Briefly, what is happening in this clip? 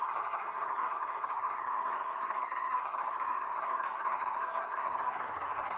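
Model Class 07 diesel shunter's DCC sound decoder playing its engine sound through a small sugarcube speaker as the locomotive runs, a steady mechanical drone.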